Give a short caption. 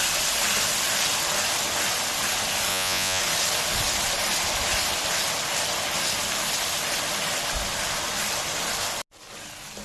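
Oil and spice masala sizzling as they fry in a steel pan.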